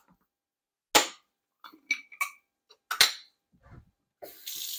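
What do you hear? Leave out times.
Kitchen clatter: dishes and utensils clinking, with several sharp clicks.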